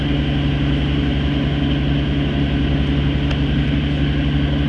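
Fishing boat's engine running steadily: a low, even drone with a fast pulse.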